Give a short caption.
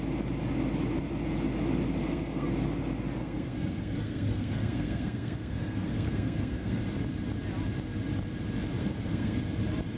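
Passenger airliner on final approach, heard from inside the cabin: a steady rush of engine and airflow noise with a faint high whine.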